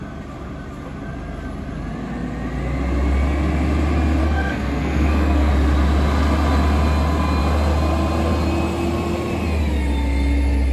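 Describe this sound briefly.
Scorpion Mantis front-loader garbage truck driving and pulling away: a heavy engine rumble that grows louder, with a faint whine that rises and falls in pitch as it goes through the gears.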